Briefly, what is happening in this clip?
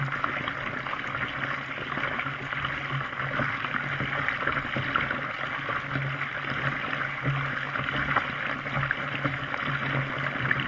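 Water rushing steadily along a kayak's hull just below the bow-mounted camera as the kayak glides.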